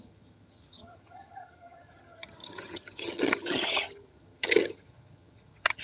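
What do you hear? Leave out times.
A toy radio-controlled excavator's small electric motors and gearboxes whirring in about a dozen short bursts as it works its tracks and boom.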